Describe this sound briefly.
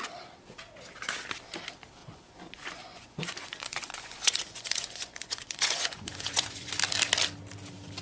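Paper and foil packaging crinkling and rustling in the hands, with sachets torn open.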